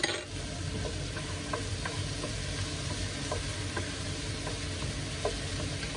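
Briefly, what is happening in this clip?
Chopped onion, celery, carrot and garlic sizzling in olive oil in a pot while a wooden spoon stirs them.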